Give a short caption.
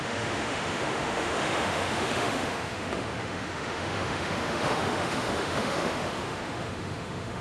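Small waves washing onto a sandy beach.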